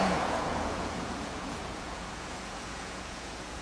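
A car passing on the road, loudest at the start and fading away over the next second or two into a steady low traffic hum.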